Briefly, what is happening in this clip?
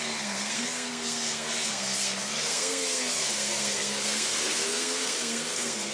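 Diesel engine of a pulling tractor running hard under heavy load as it drags a weight sled.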